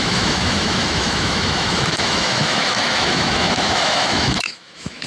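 Steady hiss of heavy thunderstorm rain falling. About three-quarters of the way in it cuts off suddenly with a click, leaving scattered taps and drips.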